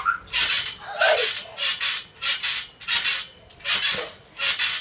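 Trampoline springs and mat rasping in a steady rhythm, one short burst with each bounce, a little under two a second. A short vocal sound near the start and again about a second in.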